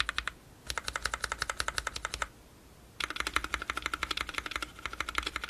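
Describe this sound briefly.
Typing in short bursts on a Planck Hi-Pro mechanical keyboard with Gateron Cap Yellow linear switches.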